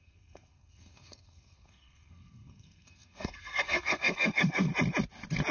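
A horse nickering: a rapid run of low, throaty pulses, about five a second, starting about three and a half seconds in and lasting nearly three seconds.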